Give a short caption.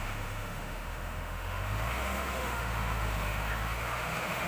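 Engine of a loaded modified logging truck running over a rough road.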